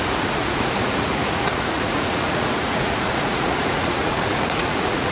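Steady rushing water noise from rain and a valley stream. Right at the end a bright single-note ding starts and rings on.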